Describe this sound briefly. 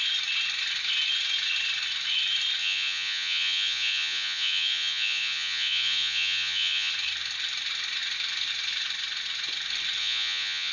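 Sampled diesel-shunter sounds from a Loksound 5 DCC sound decoder in a model Sentinel, played through its small speaker.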